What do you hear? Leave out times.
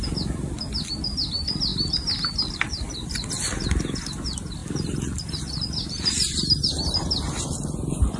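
Domestic cat purring while being stroked: a low, steady, pulsing rumble, with faint repeated high chirps in the background.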